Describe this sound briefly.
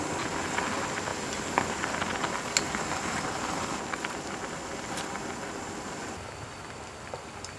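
Soy-sauce braising liquid with eggs and shishito peppers bubbling at a boil in a saucepan. After a cut, a pot of broth simmers more quietly.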